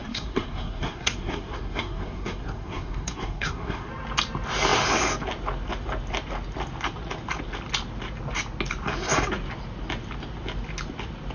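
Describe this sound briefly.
Close-up eating of spicy fire-chicken instant noodles with kimchi. Several long slurps of noodles, about six in all, with wet chewing, biting and lip smacks in between.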